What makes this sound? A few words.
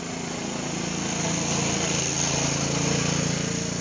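engine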